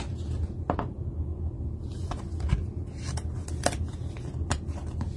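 Light plastic rustling and a series of small, irregular clicks as a trading card in a soft penny sleeve is handled and slid into a rigid plastic toploader.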